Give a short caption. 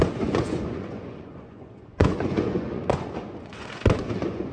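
New Year's Eve consumer fireworks going off, including a firework battery firing shots.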